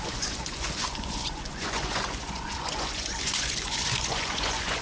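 Wild birds calling in short, high chirps over a steady outdoor background.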